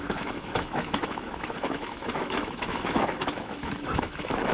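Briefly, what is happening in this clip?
Electric mountain bike riding down a rough dirt trail: tyres rolling and rattling over dirt and rocks, with a steady low motor hum that comes and goes through the first two-thirds.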